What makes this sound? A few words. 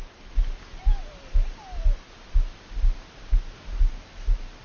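footsteps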